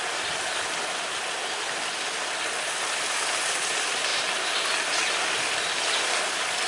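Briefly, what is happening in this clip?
Steady rushing of flowing river water, an even hiss with no rhythm or pitch.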